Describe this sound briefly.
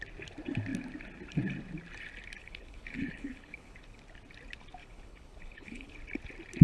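Muffled underwater water sound picked up through an action camera's waterproof housing.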